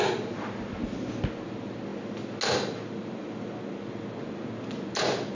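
Three steel-tip darts thrown one after another into a Unicorn Eclipse HD bristle dartboard, each landing with a sharp hit, about two and a half seconds apart.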